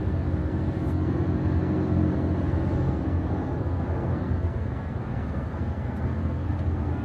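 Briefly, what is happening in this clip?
Steady road and engine noise heard inside the cabin of a car driving at highway speed, a low, even drone with no distinct events.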